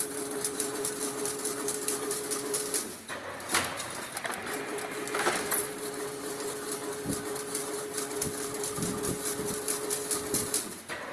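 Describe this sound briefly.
Chain-link (jali) fence weaving machine running: a steady motor hum with fast, even clatter.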